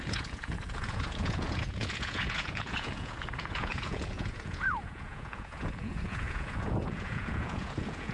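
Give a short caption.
Wind buffeting the microphone of a helmet-mounted GoPro Hero 7 on a mountain-bike descent, a steady low rumble.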